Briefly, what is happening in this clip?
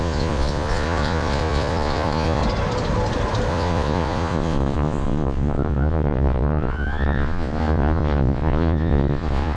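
Wind rushing over the microphone on a Vekoma suspended family coaster train in motion, with the train's wheels running along the steel track underneath, loud and steady throughout.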